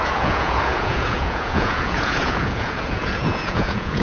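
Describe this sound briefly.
Steady wind buffeting on the microphone of a camera carried along on a run, a low rumbling rush with scattered faint knocks.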